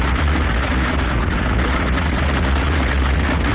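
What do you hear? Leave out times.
Motorcycle riding steadily at road speed: a loud, constant rush of wind on the bike-mounted microphone mixed with engine and road noise, with no marked change in speed.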